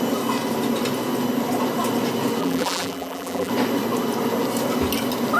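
A child slurping a noodle once: a short, loud hiss about two and a half seconds in, over steady dining-room background noise.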